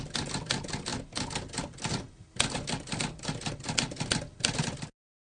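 Typewriter keys being struck in a rapid run of sharp clicks, several a second, with a brief pause about halfway through. The typing stops abruptly about four and a half seconds in.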